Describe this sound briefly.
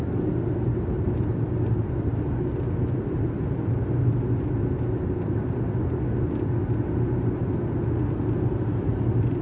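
Steady low road and engine noise inside a moving car's cabin.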